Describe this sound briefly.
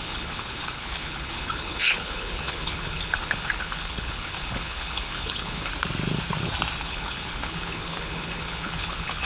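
A faint, steady high-pitched drone of rainforest insects, broken by a few short clicks.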